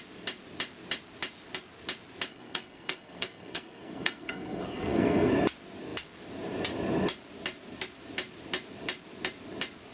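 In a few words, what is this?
hammer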